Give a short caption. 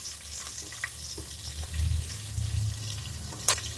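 Green chillies, curry leaves and urad dal sizzling in a spoonful of hot oil in a frying pan, stirred with a wooden spatula that clicks against the pan several times.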